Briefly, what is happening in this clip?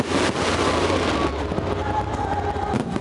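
Fireworks display: aerial shells bursting in quick succession with dense crackling.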